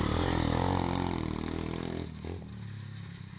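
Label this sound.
pit bike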